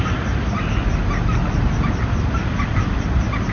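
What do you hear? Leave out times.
A chorus of frogs calling from a rice paddy at night, many short calls overlapping.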